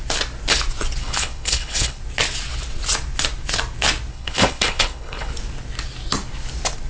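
A deck of tarot cards being shuffled by hand: a steady run of irregular card clicks, several a second.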